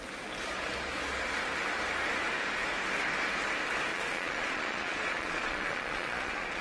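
Audience applauding, swelling about half a second in and easing slightly near the end.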